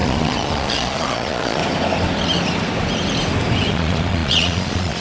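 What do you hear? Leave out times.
Wind over the microphone on an open pier, over a steady low rumble, with a scatter of short high-pitched ticks through the latter part.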